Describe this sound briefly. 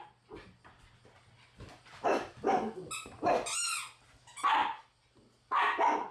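Shiba Inu barking in short, high-pitched barks and yips, about nine in all.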